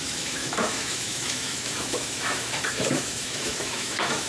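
Hanger steak frying in butter in a cast-iron skillet: a steady soft sizzle. A few light clicks and knocks come through it.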